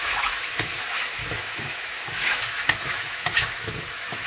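Chicken wings simmering in a pot with a steady sizzle, while a cooking utensil knocks and scrapes against the pan several times at irregular moments as the pieces are moved about.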